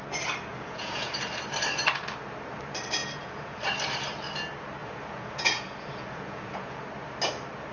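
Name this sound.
ice in shaker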